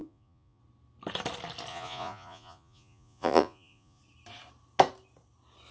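A brief rustle about a second in, then two sharp clicks, about a second and a half apart, over a faint steady electrical hum.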